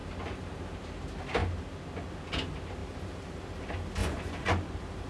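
Short knocks and taps of kitchen handling while meat is salted on a cutting board, four or so spread through, over a steady low hum.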